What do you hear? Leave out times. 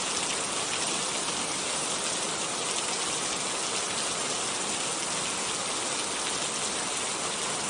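Steady rain falling: an even, unchanging hiss with a few sharper drop ticks here and there.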